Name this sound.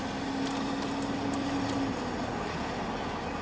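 train horn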